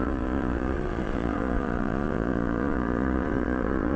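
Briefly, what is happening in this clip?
Honda CBR250RR engine running at road speed. Its note dips.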